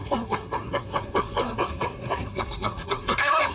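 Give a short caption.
Chickens clucking.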